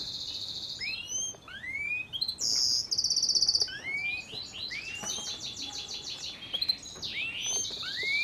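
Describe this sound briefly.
Caged goldfinch mule (goldfinch × canary hybrid) singing hard: a long run of rapid trills, repeated upward-sweeping notes and bright high twittering, with a couple of brief pauses a little past the two-thirds mark.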